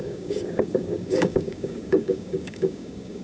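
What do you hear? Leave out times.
Scattered knocks and clatters of rod and gear against a fishing kayak, with water splashing alongside as an angler reels in a hooked fish. A faint steady hum runs underneath.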